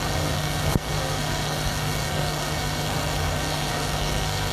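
Steady electrical mains hum with hiss from the sound system, with a single sharp click about a second in.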